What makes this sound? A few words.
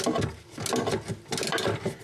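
ratchet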